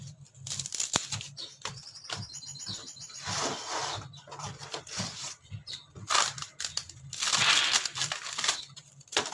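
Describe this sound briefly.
Strips of old, dry wooden ceiling board being split and torn apart by hand.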